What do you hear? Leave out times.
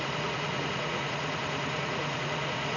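Idling engines of emergency vehicles, a fire-department ambulance and fire engine, making a steady hum.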